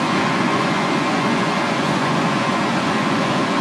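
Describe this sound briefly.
Steady ventilation-fan noise: an even hiss with a faint steady hum, unchanging throughout.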